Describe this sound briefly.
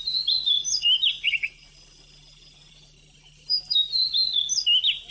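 Oriental magpie-robin (kacer) singing.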